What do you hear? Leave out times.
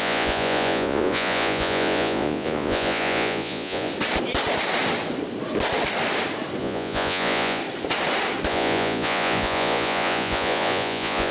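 Fireworks going off in a continuous dense barrage: rapid bangs and crackling, one on top of another, with no pause.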